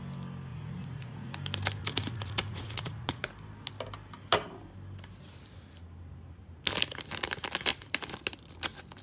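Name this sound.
candy wrapper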